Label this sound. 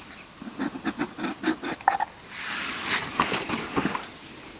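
packaging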